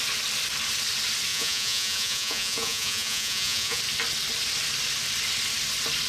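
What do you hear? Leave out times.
Strips of pork loin sizzling in hot oil in a wok, a steady frying hiss, with a few light taps and scrapes from a wooden spatula stirring them.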